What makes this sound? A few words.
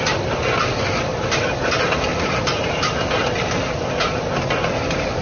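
street ambience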